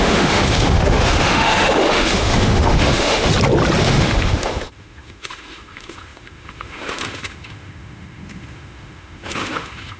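Paddle strokes and water splashing around an inflatable kayak being paddled, loud and close. About four and a half seconds in it cuts off suddenly to a much quieter outdoor background with a couple of brief soft sounds.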